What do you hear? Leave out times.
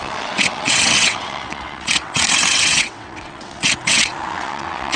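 Cordless impact driver driving lag bolts through a solar deck mount into the roof decking.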